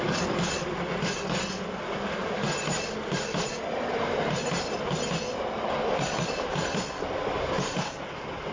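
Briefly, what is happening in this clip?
London Underground Central line tube train of unpainted aluminium 1960s stock pulling out of the platform.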